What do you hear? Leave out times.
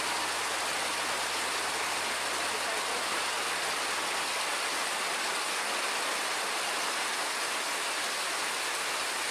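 Heavy rain falling steadily, with a truck engine running low underneath.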